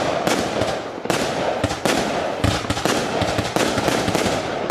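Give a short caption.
A 49-shot, 0.8-inch square fireworks cake firing.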